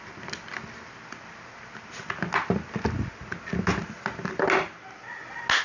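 Plastic housing of an electric drill being handled and fitted back together: a run of knocks and clatters, ending in a sharp click about five and a half seconds in.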